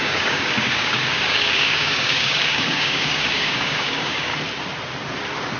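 HO-scale model train passing close by, a model Re 460 locomotive hauling cars: a steady rolling rattle of the wheels on the rails that swells about two seconds in and dies down after about four seconds as the train moves away.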